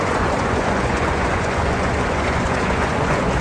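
An audience applauding, steady clapping from many people.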